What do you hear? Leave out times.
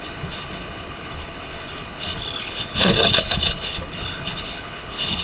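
Clatter from a fishing rod and spinning reel being handled in a kayak.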